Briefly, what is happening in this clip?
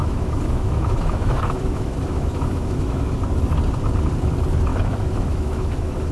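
Steady low rumble of tyre and road noise inside the cabin of a Toyota Previa converted to electric drive, travelling on a snow-covered road with no engine running. A few faint steady tones sit above the rumble, with an occasional faint click.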